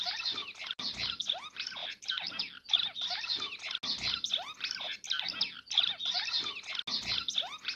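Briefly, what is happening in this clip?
Male cut-throat finch singing: a dense, unbroken stream of short high chirps and buzzy warbles.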